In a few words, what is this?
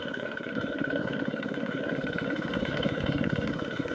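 tractor engine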